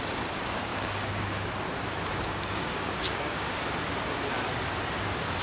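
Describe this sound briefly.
Steady street traffic noise.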